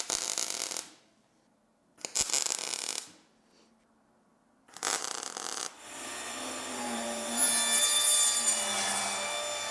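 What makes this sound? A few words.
table saw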